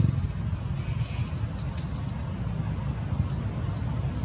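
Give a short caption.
Steady low rumble and hiss of outdoor background noise.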